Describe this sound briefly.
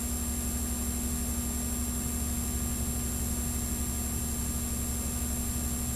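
Steady electrical hum with a faint high whine and even hiss, unchanging throughout: the background noise of a silent film's transfer, with no other sound.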